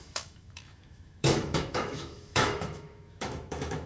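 Knocks and scrapes of a T8 LED tube being handled and fitted against a metal fluorescent fixture: a light click early, then a run of sharp knocks and scraping from about one and a half seconds in.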